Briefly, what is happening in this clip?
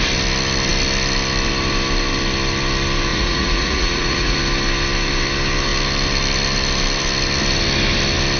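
Swapped-in 125cc pit bike engine of a modified 1981 Honda ATC70 mini three-wheeler, a single-cylinder four-stroke, running at a steady cruising speed while riding. Wind rumbles on the microphone underneath.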